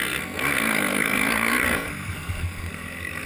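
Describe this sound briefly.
Motocross bike engine, ridden hard over a dirt track and heard from a helmet camera: it revs up and drops back over and over as the rider accelerates, shifts and rolls off, with a constant low rumble underneath.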